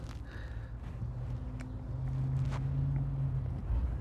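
Inner tie rod tool being twisted by hand to lock it onto the tie rod: a few faint light clicks of the tool's parts, under a low steady hum that swells from about a second in and fades near the end.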